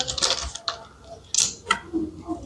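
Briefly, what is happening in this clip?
Small plastic toy pieces from a miniature laundry set, hangers among them, clicking and clacking against each other as they are handled.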